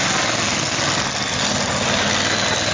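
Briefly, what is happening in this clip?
Modified two-wheel-drive pulling truck's engine running at low speed while the truck maneuvers into place for a pull.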